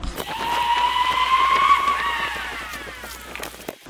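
A man's long high-pitched vocal 'woo', held and rising slowly, then bending and gliding down before it ends, with light knocks from gear being handled.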